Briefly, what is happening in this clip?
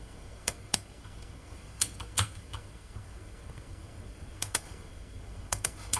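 Computer keyboard keystrokes: about a dozen sharp key clicks in short irregular clusters with pauses between.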